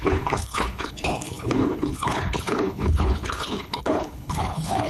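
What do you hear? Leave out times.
Close-miked biting and chewing of water-soaked chalk: wet, squishy mouth sounds with many small clicks, going on steadily.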